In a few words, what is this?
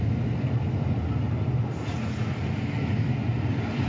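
diesel train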